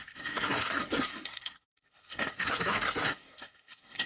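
Hands handling wires and a small circuit board inside a wooden speaker box: rustling, scraping and small clicks in irregular bursts, broken by a short silence about two seconds in and ending in a few sharp clicks.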